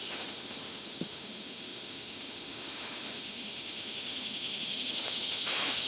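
A steady, high insect chorus, with light rustling of tent fabric and plastic sheeting being handled. The rustling grows louder near the end.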